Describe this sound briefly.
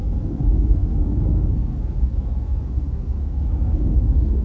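Low rumble of a car driving along a road.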